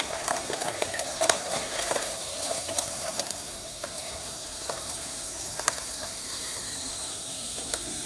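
A model VT 98 railbus set running along the track: a steady faint hum from the running train, with scattered irregular clicks from the wheels on the rails.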